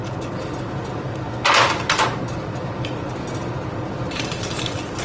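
Metal kitchen tongs and a basting brush working a drumstick over a skillet of sauce: a short double clatter of utensils against the pan about one and a half seconds in, with a few faint clicks, over a low steady hum.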